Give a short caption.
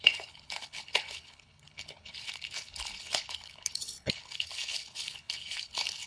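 Bubble wrap crinkling and rustling as it is cut with scissors and pulled off stainless steel tumblers, with scattered small clicks. A few sharp clinks of steel stand out.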